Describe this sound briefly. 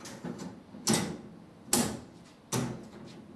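Aluminium-framed expanded-metal mesh lid being lowered and seated onto a glass terrarium's frame: a string of sharp knocks and light metal clatters.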